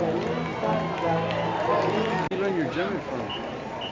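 People talking close by among street crowd noise, the words unclear, with an abrupt break about two and a half seconds in.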